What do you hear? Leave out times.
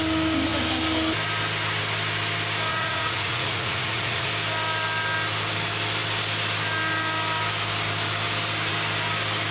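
CNC machining center milling hardened steel with a 6 mm carbide ball end mill: a steady spindle whine over a constant hiss.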